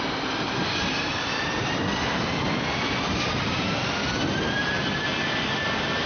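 Jet airliner engines running loud: a heavy rushing roar with a whine that climbs steadily in pitch, growing slightly louder.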